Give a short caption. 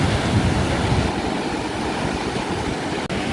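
Wind buffeting the microphone over the steady hiss of sea surf on a beach.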